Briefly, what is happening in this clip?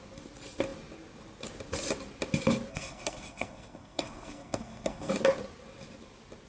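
Pencil, compass and plastic set square handled on a sheet of paper: scattered taps, knocks and short scratches.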